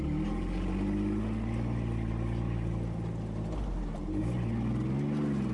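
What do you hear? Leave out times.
Engine of a long-travel Nissan Frontier pickup heard from inside the cab while driving over sand, its note climbing under throttle and falling back several times.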